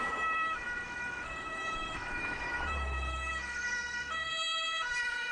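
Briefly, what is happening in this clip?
Emergency vehicle's two-tone siren (German Martinshorn) alternating between two pitches over engine and traffic noise.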